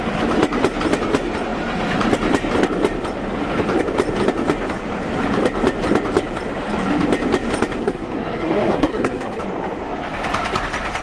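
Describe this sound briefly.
Steam-hauled trains passing: wheels clattering over rail joints under a pulsing rumble.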